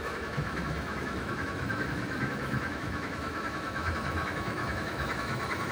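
Double-headed OO gauge model steam train, a Hornby Black 5 leading, running steadily along the track: an even rumble of small wheels on the rails with the whir of the locomotive motors.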